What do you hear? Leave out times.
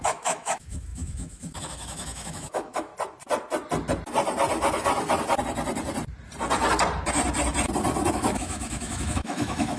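Graphite pencil scratching on drawing paper in quick, dense runs of sketching and hatching strokes, with a few short pauses.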